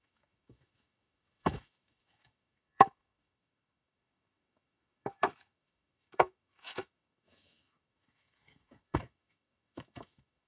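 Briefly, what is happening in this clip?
Flat wooden board offcuts knocking and clacking against each other as they are handled and stacked by hand. The knocks are sharp and irregular, single or in quick pairs, with quiet gaps between.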